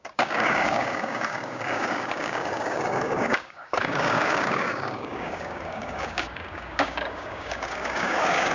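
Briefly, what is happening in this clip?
Skateboard wheels rolling on concrete, with sharp clacks of the board popping and landing tricks, across several short clips cut together.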